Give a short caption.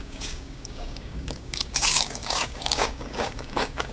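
Crispy deep-fried opo squash fritters (Burmese buu thee kyaw) being bitten and chewed.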